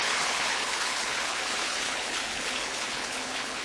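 Large audience applauding, a dense even patter that slowly dies away.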